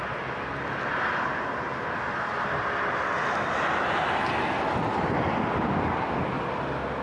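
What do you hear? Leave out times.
Airbus A300-600ST Beluga's twin General Electric CF6-80C2 turbofans running at taxi power as the aircraft taxis and turns on the runway: a steady jet whine over a rumble.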